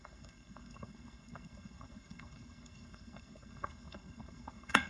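Soup broth boiling in an Instant Pot, a steady bubbling with many small pops. One sharp knock sounds near the end.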